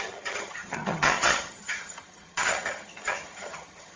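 A child's plastic toy cassette player being handled at its cassette door, giving a string of sharp plastic clacks and rattles.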